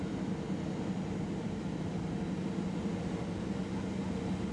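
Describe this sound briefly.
Jet airliner cabin on the ground after door closure: idling engines and the cabin air system make a loud, steady drone with a low hum in it.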